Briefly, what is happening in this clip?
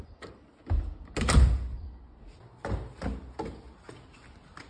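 Footsteps and scuffing with irregular knocks and thumps, in uneven clusters with stretches of rustling.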